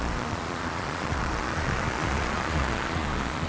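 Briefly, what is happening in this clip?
Wind blowing across the microphone.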